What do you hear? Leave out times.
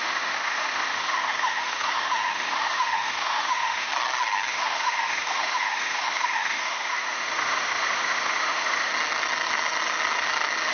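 A 1960s T-N (Nomura) battery-operated Pee Pee Puppy toy running: its small electric motor and gear train whirr steadily with a rhythmic ratcheting clatter as the toy walks.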